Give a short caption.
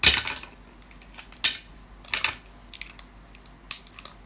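Brown crab's shell being cracked and prised apart by hand.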